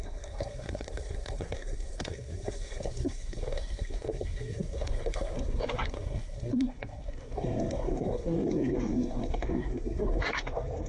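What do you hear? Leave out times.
Underwater sound as heard by a camera held underwater: a muffled low rumble of moving water with many scattered sharp clicks and crackles, and gurgling now and then.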